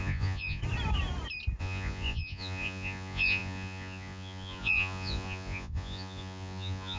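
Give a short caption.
Bush ambience of many birds chirping, with short quick rising and falling calls over a steady background hiss.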